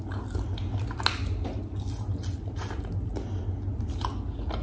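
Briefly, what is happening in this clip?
Close-miked eating: chewing and biting with crisp crunches and wet mouth clicks.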